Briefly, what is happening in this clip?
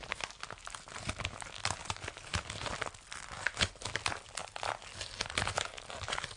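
A yellow package's wrapping being torn open and crinkled by hand, with dense, irregular crackles and rips.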